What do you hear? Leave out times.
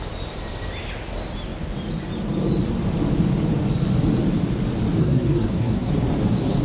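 Outdoor summer ambience.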